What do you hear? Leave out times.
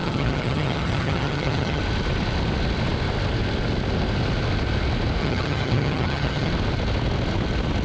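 Fantic Supermoto 125 motorcycle riding along at a steady speed, recorded from a camera on the front fork: engine noise under a heavy rush of wind on the microphone, the engine pitch drifting slowly up and down.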